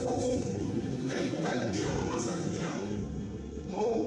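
A man speaking, talk that the transcript did not catch, over a steady low hum.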